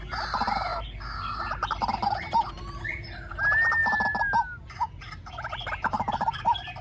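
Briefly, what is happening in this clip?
White-breasted waterhen calling, a calling bird used as a trapping lure: a busy string of clucking and croaking notes.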